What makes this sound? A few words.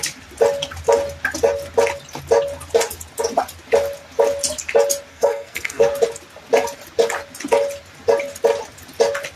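water drip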